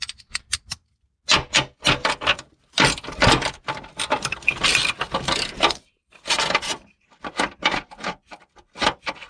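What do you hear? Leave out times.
Hand tools and metal fasteners clicking and rattling in irregular bursts as a car's headlight bracket is unbolted and worked loose.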